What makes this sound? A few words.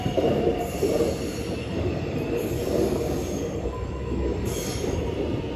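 electric train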